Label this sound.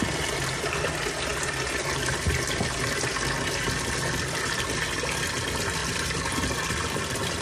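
water tap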